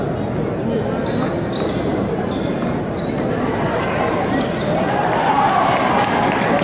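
Frontball rally in a large hall: the rubber ball smacks against the front wall and court floor over the constant chatter of a large crowd. About four and a half seconds in, the crowd grows louder with shouts and cheers.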